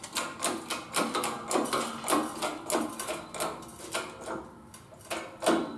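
Hydraulic bottle jack of a 20-ton shop press being pumped by hand: a quick, uneven run of clicks and knocks, about three or four a second, thinning out near the end, as the press pushes a bent pallet jack beam further past its spring-back.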